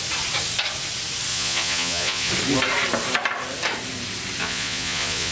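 Steaks, burgers and onions sizzling steadily on the rolled-steel top of a Blackstone 36-inch griddle, with short scrapes and taps of a metal spatula as the meat is lifted.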